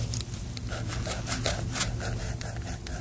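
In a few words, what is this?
rustling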